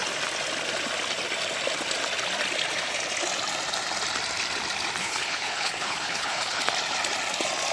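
Rain falling steadily onto the surface of a flooded pond, a continuous even hiss of water.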